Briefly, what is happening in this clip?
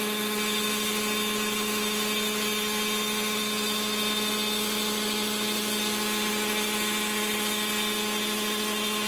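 Gas-powered Align T-Rex 700 RC helicopter running with its rotor spinning, lifting into a low hover. Its small two-stroke petrol engine and rotor make a loud, steady drone that holds one pitch throughout.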